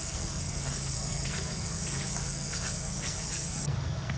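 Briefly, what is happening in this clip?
Steady high insect drone with a low hum beneath and scattered light ticks.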